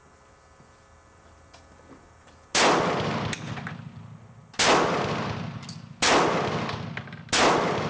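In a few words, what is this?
pistol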